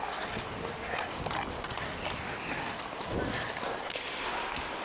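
Ice hockey skates scraping and carving on rink ice as a player skates, with scattered sharp clicks and knocks.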